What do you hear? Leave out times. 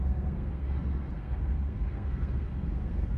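Steady low rumble of car engine and road noise heard inside the cabin of a car moving slowly in stop-and-go freeway traffic.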